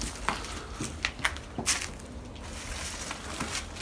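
A few scattered light clicks and taps, the sharpest about one and a half seconds in, over a low steady rumble.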